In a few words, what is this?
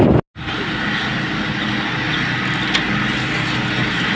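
vehicle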